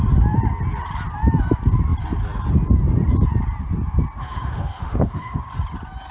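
Flocks of migrating common cranes calling overhead, many trumpeting calls overlapping without a break, over a low, gusty rumble.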